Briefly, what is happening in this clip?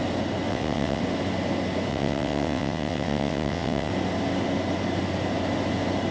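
Cabin noise of a Cessna 208 Caravan climbing out after takeoff. Its single PT6A turboprop engine and propeller make a loud, steady drone: a deep propeller hum under a constant high turbine whine, with no change in pitch or level.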